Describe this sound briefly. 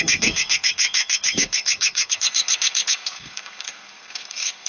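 Hand file rasping back and forth across the rusty steel blade of a drawknife held in a bench vise, in two long runs of fast, even strokes.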